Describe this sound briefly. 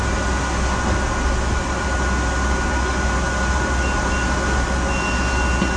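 Double-decker bus in motion, heard from inside on the upper deck: a steady low engine and road rumble with a constant thin whine running over it.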